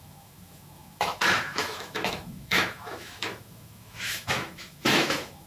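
A spiral paper notepad being pawed and dragged across a wooden tabletop by a cat, then pulled off the edge: a run of short paper rustles and scrapes starting about one and a half seconds in, with one of the two loudest near the end.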